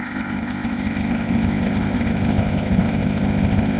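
1979 Johnson 35 hp two-stroke twin outboard running steadily at idle in a water test barrel, shifted into reverse gear.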